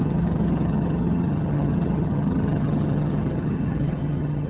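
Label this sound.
vehicle engine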